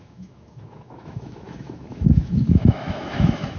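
A quick run of dull thumps and knocks starting about one and a half seconds in, with a little rustling: handling noise from a microphone being passed and gripped.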